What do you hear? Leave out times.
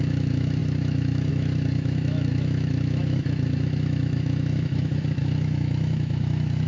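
Yamaha Tracer 9's three-cylinder engine through a Roadsitalia Power Carbon aftermarket exhaust on a cold start: about five quick throttle blips, each revving up and falling back.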